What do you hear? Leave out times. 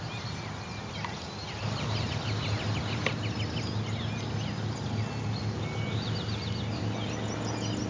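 Many songbirds singing in a dawn chorus over a steady low hum.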